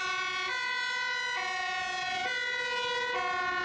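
Fire engine siren sounding on an emergency run: held notes that step between high and low pitches about every 0.9 s.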